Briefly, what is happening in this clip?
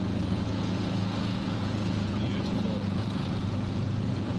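Cirrus SR22's six-cylinder piston engine and propeller droning steadily in the cockpit through approach and landing.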